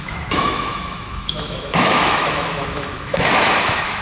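Badminton rackets striking a shuttlecock in a doubles rally: three sharp hits about a second and a half apart, each echoing through the hall.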